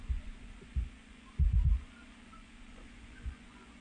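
A few dull, low thumps, including a quick run of three about halfway, over a steady low hum.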